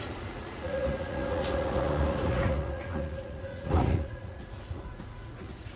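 Subway car's sliding doors closing. A steady tone sounds for about three seconds, then the doors shut with a thud about three and a half seconds in, over the low running hum of the train.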